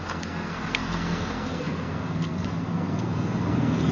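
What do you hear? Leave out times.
A motor vehicle passing by.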